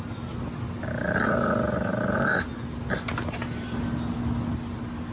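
English bulldog puppy giving one drawn-out, growl-like call about a second in. It lasts about a second and a half and cuts off abruptly at its loudest point.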